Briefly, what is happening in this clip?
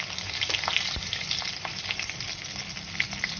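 Cumin seeds and green chilies sizzling in hot oil in a pan: a steady hiss with many small crackles and pops as the cumin seeds splutter.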